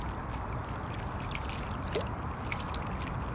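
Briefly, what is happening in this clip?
River water lapping against the bank.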